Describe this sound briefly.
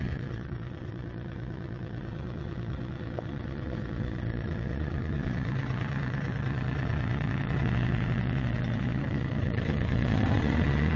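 John Deere compact tractor's diesel engine running steadily, heard from the operator's seat while clearing snow.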